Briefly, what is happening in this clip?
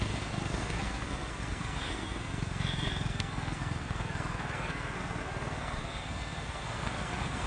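Road traffic.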